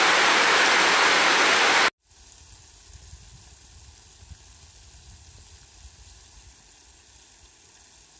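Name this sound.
rain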